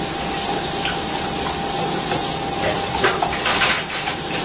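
Kitchen tap running steadily into the sink, a continuous hiss of water, with a few sharp clinks and clatters about three to four seconds in.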